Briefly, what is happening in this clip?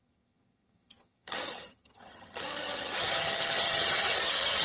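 A small electric power tool runs in several bursts during metalworking, its motor whine steady at speed and bending in pitch as it spins up and slows. Light clicks and knocks from handling parts come between the bursts.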